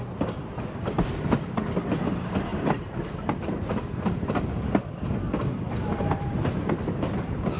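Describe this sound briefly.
Passenger train cars, a caboose and coaches, rolling past close by, with a steady low rumble and an uneven run of sharp clicks from the wheels passing over rail joints.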